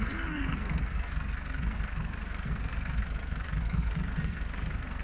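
Steady low rumble of the engine of the vehicle drawing a parade float as it moves slowly past. A short voice-like call rises and falls near the start.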